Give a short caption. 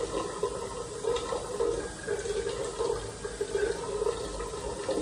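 Water running steadily in a bathroom, a continuous rushing flow that wavers a little in strength.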